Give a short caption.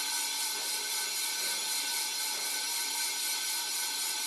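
A Hwacheon VT-650 MC vertical CNC turning center cutting a cast iron drum: a steady, high-pitched machining hiss and whine from the tool on the spinning workpiece.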